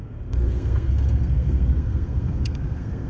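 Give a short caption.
Steady low rumble of a coach's engine and tyres while driving, heard from inside the cabin.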